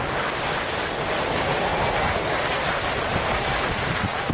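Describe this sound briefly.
Torrential rain and storm-force wind gusts of about Beaufort 10, a loud, steady rushing noise, with the wind buffeting the microphone in irregular low rumbles.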